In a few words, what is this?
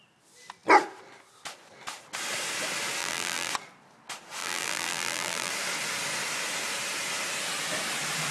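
pressure washer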